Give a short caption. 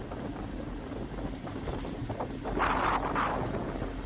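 Wind rushing over a bike-mounted Cycliq camera's microphone while a road bike rides at about 39 km/h, a steady rush over a low rumble.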